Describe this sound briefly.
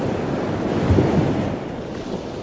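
Ocean surf.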